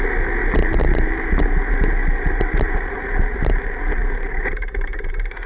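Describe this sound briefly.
E-bike ridden over a gravel campsite path, heard from a camera on the bike: a steady rumble of wind and tyres with a faint steady whine, and frequent clicks and knocks as the bike bumps and rattles.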